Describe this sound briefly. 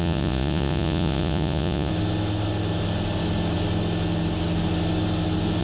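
Gyrocopter engine and propeller running steadily in cruise flight, an unchanging drone with a steady rushing noise over it.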